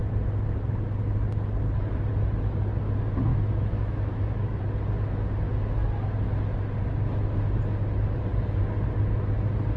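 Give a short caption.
Steady low rumble with faint steady hum tones above it.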